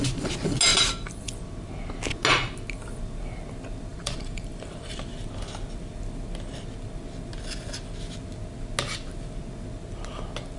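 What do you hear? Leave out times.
Metal fork and knife scraping and clinking against a dessert tray while cutting a slice from a brazo de mercedes roll.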